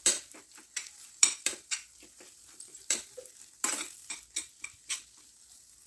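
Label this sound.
spoon stirring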